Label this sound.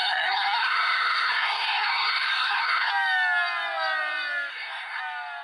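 siren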